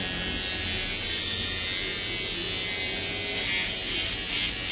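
Cordless electric hair clipper buzzing steadily as it shears through hair, with a crisper, choppy rasp over the last second or so as the blades cut.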